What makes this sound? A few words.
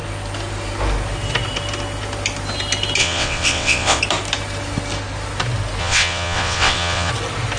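laptop base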